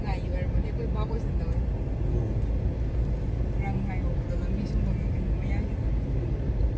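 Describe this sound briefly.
Steady low rumble of engine and road noise heard from inside a moving car.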